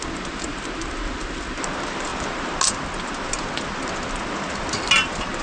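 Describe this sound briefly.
Steady rain falling.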